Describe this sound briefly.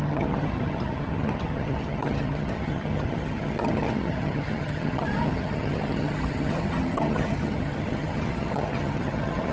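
Tennis rackets striking the ball during rallies.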